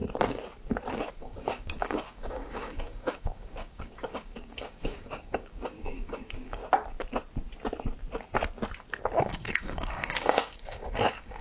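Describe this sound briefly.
Biting and chewing Hong Kong egg waffles: a steady run of irregular crunches.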